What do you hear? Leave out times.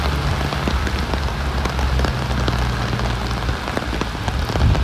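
Heavy rain falling, a dense steady hiss of drops.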